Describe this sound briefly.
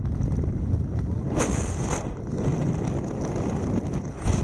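Wind buffeting the camera microphone during a parachute canopy flight: a steady, loud low rumble.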